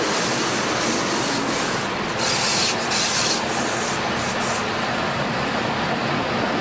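Flåm Railway train running steadily on the rails, with rumble and rail noise as it comes out of a tunnel into open air. About two and a half seconds in there is a brief rise of high hiss, lasting about a second.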